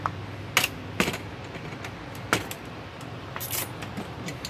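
A few separate sharp clicks and snaps as a hand tool pries at the plastic connector housings on a circuit board to expose their gold pins.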